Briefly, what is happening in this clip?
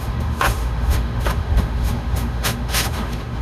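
A deck of oracle cards being shuffled and handled by hand: scattered soft card snaps and rustles.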